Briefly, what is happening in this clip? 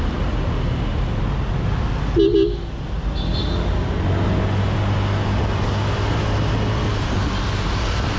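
Honda Click 125i scooter's single-cylinder engine running under a steady rush of wind and traffic noise while riding in slow city traffic.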